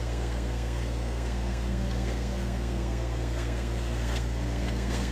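Steady low hum and even hiss of a running electric pedestal fan, with a few faint soft ticks of cloth being handled a little past the middle.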